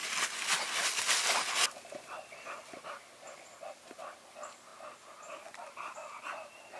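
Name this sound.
dog panting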